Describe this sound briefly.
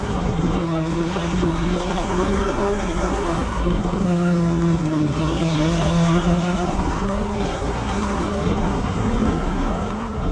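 Shifter kart's 125cc two-stroke engine at racing speed, heard from onboard: its high-revving note rises and falls over and over as the kart accelerates out of corners and slows for the next.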